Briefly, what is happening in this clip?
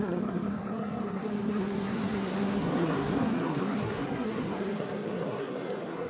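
Single-engine light propeller plane landing.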